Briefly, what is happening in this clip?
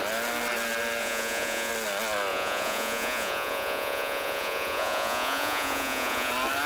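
Motorized bicycle's small gasoline engine running on the move, its pitch rising and falling again and again as the throttle is opened and eased.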